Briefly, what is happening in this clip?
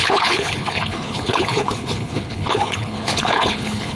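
Water splashing and sloshing in short, irregular bursts, four or five of them, at the water's edge during hook fishing in a river.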